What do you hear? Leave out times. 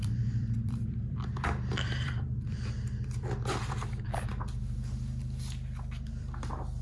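Pages of a large art book turned and pressed flat by hand: paper rustling, sliding and flapping now and then, with a few sharper taps, over a steady low hum.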